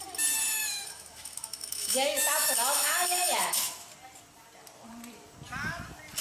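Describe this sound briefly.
High-pitched voices talking and calling in several short phrases.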